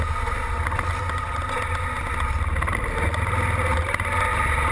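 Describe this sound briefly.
Ford pulling tractor's diesel engine running hard as it drags the pulling sled.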